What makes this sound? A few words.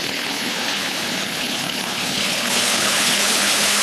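go-kart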